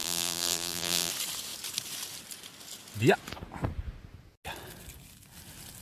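Dry beech leaf litter rustling and crackling as a hand works through it around a porcino mushroom, with a short shout a little over halfway through.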